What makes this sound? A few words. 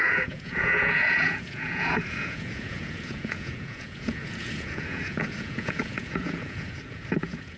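sailboat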